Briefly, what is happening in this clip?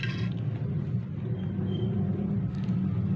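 Plastic parts of an HP 80A laser toner cartridge clicking and knocking as they are pried apart and handled.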